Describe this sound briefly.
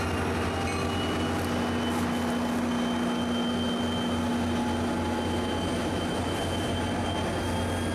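Diesel locomotive's engine running steadily at close range, a deep hum with steady pitched tones.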